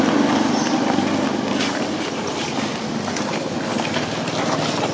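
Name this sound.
engine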